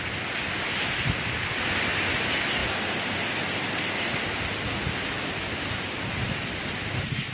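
Wind rustling through the leaves of the trees around a tree stand: a steady hiss, with a few low bumps.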